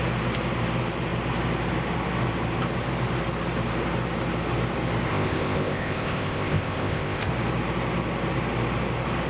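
Powder-coating spray booth running: a steady rushing noise with a low hum from the booth's exhaust fan and the air-fed powder gun as it sprays powder. It stops near the end.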